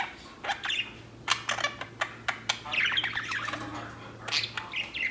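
Pet budgerigars chirping and chattering: a string of short, sharp chirps, with a busier run of chatter around the middle.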